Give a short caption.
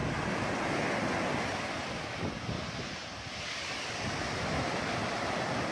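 Sea surf breaking and washing up a beach in two swells.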